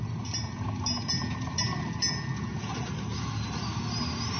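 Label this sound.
engine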